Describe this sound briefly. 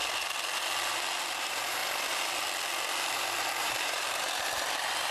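Huter hedge trimmer running, its reciprocating blades shearing the top of a columnar thuja.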